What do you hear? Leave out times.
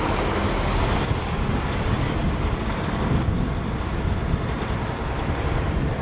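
Semi truck's diesel engine running as the tractor-trailer maneuvers at low speed to back into a loading dock, heard from a camera mounted outside the cab, with a steady rumble that covers the whole sound.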